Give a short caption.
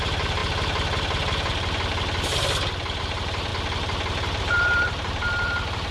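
A heavy vehicle's engine running steadily.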